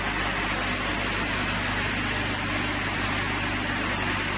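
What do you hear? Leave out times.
Wood pellet production line machinery running steadily: an even, loud mechanical noise with a constant low hum from electric-driven plant equipment such as fans, conveyors and airlock feeders.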